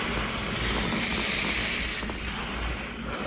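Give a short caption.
Riding a Riblet fixed-grip double chairlift: a steady rumble and hiss of wind and motion noise on the microphone.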